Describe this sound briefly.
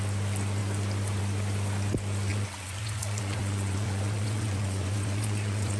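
Rain falling steadily on a wet stone patio, drops spattering into shallow puddles.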